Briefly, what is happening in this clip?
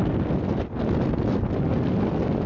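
Strong wind buffeting the microphone: a loud, steady rushing, with a few short dips in level.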